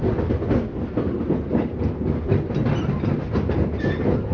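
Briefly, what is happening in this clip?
Passenger train heard from on board, its wheels clicking over the rail joints above a steady rumble.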